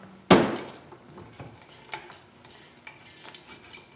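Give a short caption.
Handheld Ryobi power drill running against a steel plate clamped in a bench vise, in two long spells with several quick starts and stops. Between the spells it is much quieter, with scattered clicks and knocks as the plate and clamp are handled.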